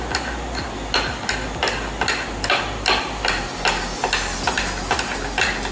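Metal spoon clicking against a ceramic bowl while stirring a thick chocolate truffle mixture, a rhythmic tick about two to three times a second, over a faint electrical hum.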